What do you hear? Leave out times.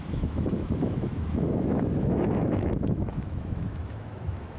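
Wind buffeting a handheld camera's microphone as a low rumble.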